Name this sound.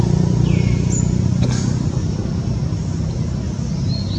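vehicle engine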